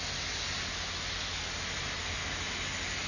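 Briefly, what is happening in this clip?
A steady, loud hiss over the low hum of a running CNC lathe.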